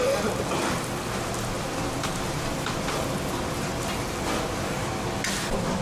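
Youtiao dough sticks sizzling steadily as they deep-fry in hot oil, with a few sharp clicks through it.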